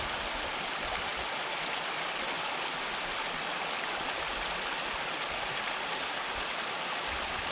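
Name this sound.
stream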